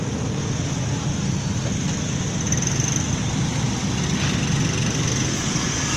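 Slow, congested street traffic: motorcycle and car engines running as they creep past close by, a steady rumbling din.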